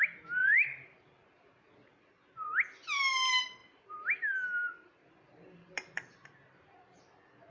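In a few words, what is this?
parakeet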